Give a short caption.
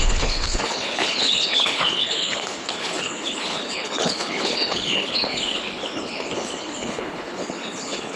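Walking outdoors with a steady low rumble on the microphone, scattered footsteps and faint bird calls.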